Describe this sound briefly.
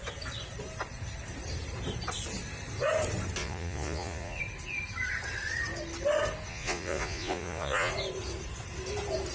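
Chickens clucking.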